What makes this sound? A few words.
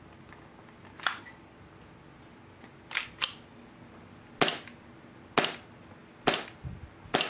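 airsoft pistol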